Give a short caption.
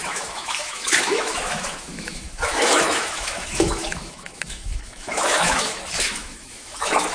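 Footsteps wading through shallow water on a tunnel floor.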